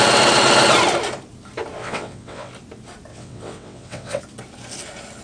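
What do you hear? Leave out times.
Singer Heavy Duty HD6360M sewing machine running a short zigzag stitch.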